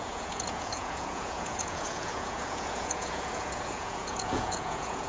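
Light, irregular metallic clinking and jingling from gear on a walking police officer's duty belt, over steady street background noise. A faint steady hum joins about three and a half seconds in.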